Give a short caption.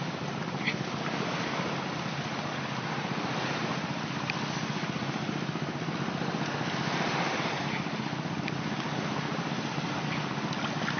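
Waves washing onto a sandy beach, with wind buffeting the microphone.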